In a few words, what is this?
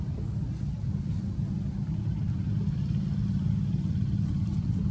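rumble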